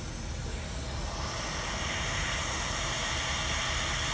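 Steady low fan rumble from micro-soldering bench equipment. An airy hiss swells in from about half a second in and holds steady and fairly loud through the rest.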